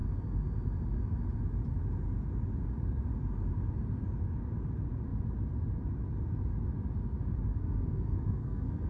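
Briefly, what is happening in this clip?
Cabin sound of a Boeing 737-800's CFM56-7B engines on final approach: a steady drone with a high whine that falls in pitch.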